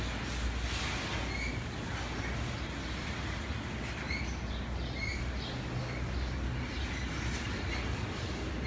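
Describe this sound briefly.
CSX double-stack intermodal freight train passing close by: the well cars rumble steadily, with repeated wheel clicks and short high squeals.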